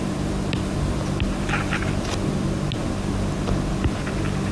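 A few faint, irregular clicks of a stylus tapping on a writing tablet as an equation is handwritten, over a low steady hum.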